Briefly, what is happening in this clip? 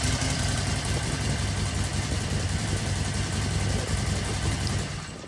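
Harley-Davidson Sportster Seventy-Two's 1200 cc air-cooled V-twin idling steadily.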